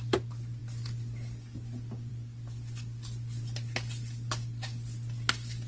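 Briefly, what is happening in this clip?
Tarot and oracle cards being handled, shuffled and laid down on a cloth: many light clicks and riffles of card stock, with a few louder taps, over a steady low hum.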